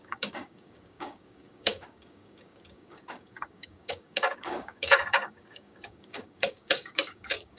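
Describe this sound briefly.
Irregular small clicks and ticks of a precision screwdriver on a tiny screw and of the plastic parts of a toy train chassis being handled.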